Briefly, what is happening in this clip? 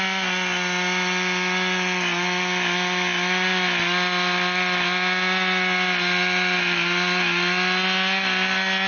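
Gas two-stroke chainsaw cutting into a wooden stump at full throttle, its engine note held steady under load.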